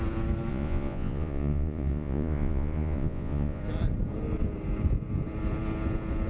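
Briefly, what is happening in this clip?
Yamaha RX-King's 135cc single-cylinder two-stroke engine running under way. Its pitch holds steady in stretches.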